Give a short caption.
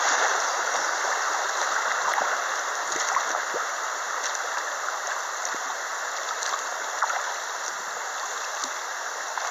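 Shallow river water rushing over a rocky riffle, a steady hiss.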